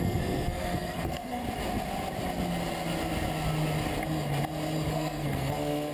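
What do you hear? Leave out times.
Race pickup truck's engine heard from inside its cab at racing speed.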